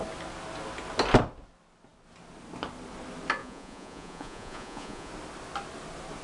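Interior door knocking shut, a loud double knock about a second in, followed by a few light sharp clicks and knocks.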